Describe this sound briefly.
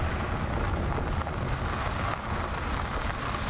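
Tyres of a Mercedes-Benz EQC electric SUV rolling over a dirt and gravel track: a steady noisy rush with no engine note.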